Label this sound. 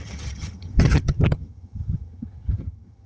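footsteps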